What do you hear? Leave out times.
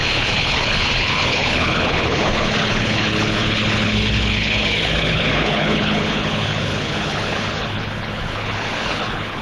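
Wind and road noise from a moving car, with the engines of a column of passing tractors.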